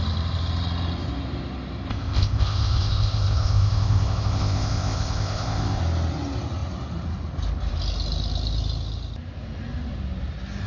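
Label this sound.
truck air horn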